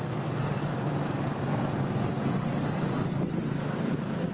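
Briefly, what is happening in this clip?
Moped ride.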